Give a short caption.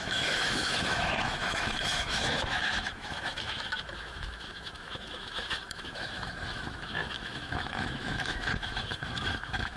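Newborn mini pig piglets play-fighting: scuffling.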